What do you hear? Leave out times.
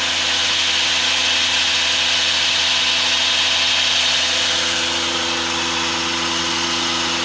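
Sludge suction truck's engine running steadily while a heavy stream of muddy liquid gushes out of its tank and splashes into a concrete pit, a constant hum under a rushing, splashing hiss.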